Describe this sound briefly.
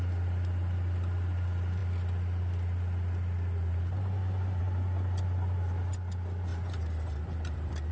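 Komatsu D37P crawler bulldozer's diesel engine running under work load with a steady low drone.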